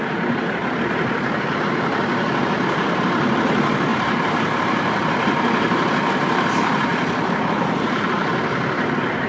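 Traffic noise from a semi truck on the street, a steady engine and road rumble that swells a little toward the middle.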